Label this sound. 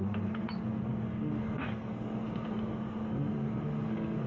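glass teapot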